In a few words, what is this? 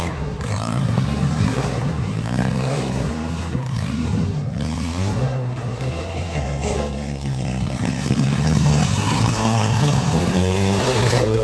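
car engine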